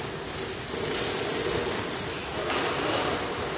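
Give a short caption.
RC drift car sliding around a polished concrete floor.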